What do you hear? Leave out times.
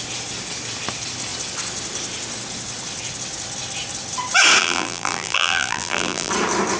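Pekingese-mix puppies barking in play.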